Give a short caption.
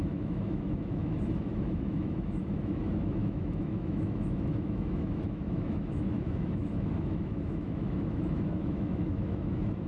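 Steady airliner cabin noise during final approach: engines and rushing airflow making an even, loud low rumble, unchanging throughout.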